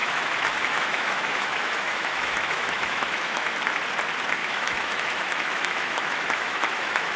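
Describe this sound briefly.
Audience applauding steadily, a dense, even clapping that neither builds nor fades.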